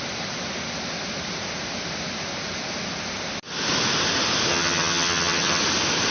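Steady rushing roar of river water spilling over a concrete weir. Nearly three and a half seconds in it cuts out for a moment, then comes back louder and brighter.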